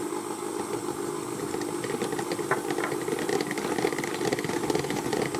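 Electric hand mixer running steadily, its beaters whisking cake batter in a plastic bowl.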